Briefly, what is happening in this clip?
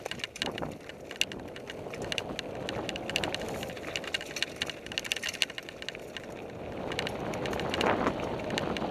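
Fuji Thrill LTX mountain bike rolling fast down a dirt singletrack. The knobby tyres crunch over dirt and small rocks, and the bike rattles and clicks over the bumps. The noise grows steadily louder as the speed builds.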